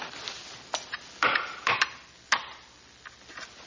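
Game pieces being moved and set down on a wooden game board: several sharp, irregular clicks and clacks.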